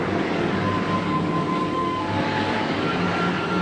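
A 1950s taxicab driving: steady engine and road noise.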